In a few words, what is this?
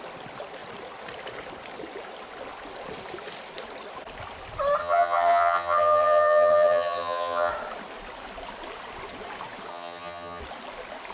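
rooster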